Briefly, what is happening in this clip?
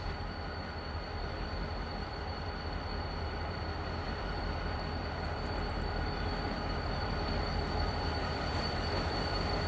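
EMD GP30 diesel locomotives with 16-cylinder 567 engines rumbling as they approach at low speed on a curve and pass close by, getting louder as they near. A steady high squeal runs over the engine sound, typical of wheel flanges on a curve.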